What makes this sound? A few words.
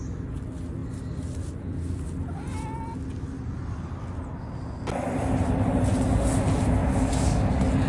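cat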